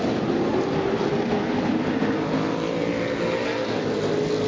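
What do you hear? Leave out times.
Several Super Pro Truck race trucks' engines running hard together in a close pack, their overlapping engine notes rising and falling slightly as they race past.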